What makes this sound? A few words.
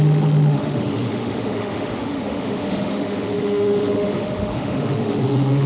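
machine hum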